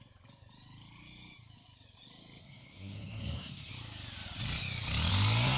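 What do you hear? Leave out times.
Motorcycle engine revved up and back down in long swells as the bike is ridden in tight circles on dirt. It runs lower in between, with two strong surges.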